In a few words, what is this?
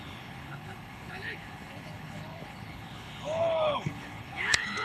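shouting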